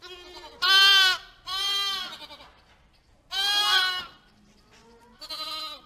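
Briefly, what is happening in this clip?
Sheep bleating.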